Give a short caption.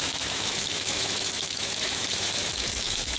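Flour-coated chicken pieces deep-frying in a large kadai of hot oil.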